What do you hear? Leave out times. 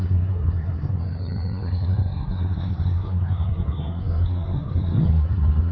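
Open-air ambience: a steady low rumble.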